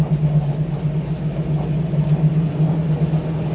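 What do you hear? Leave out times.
1968 Chevrolet Camaro driving, its engine running with a steady low hum and road noise, heard from inside the cabin.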